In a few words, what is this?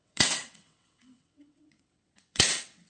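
staple gun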